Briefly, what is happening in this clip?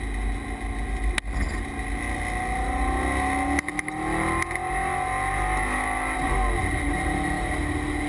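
C5 Corvette Z06's LS6 V8 heard from inside the cabin on track, its pitch climbing again and again under hard acceleration and dropping off for shifts and braking. A steady whine from the car's added transmission and differential coolers runs underneath.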